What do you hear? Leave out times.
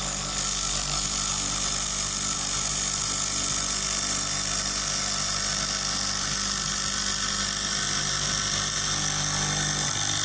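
Electric straight-knife cloth cutting machine running steadily, its upright reciprocating blade cutting through a stack of fabric layers.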